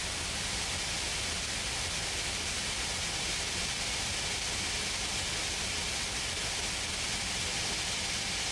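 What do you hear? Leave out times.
A steady wash of noise with faint held tones underneath: a droning noise passage in a post-rock/screamo album track. The noise thickens and thins.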